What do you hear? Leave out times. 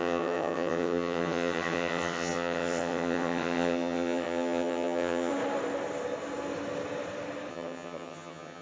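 NJ Transit multilevel passenger train rushing past at speed, with wheels rolling and clattering over the rail joints.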